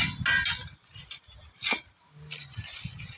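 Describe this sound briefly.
A metal snake hook poking and scraping through brick and stone rubble: a string of separate clinks, scrapes and clatters, some of them loud.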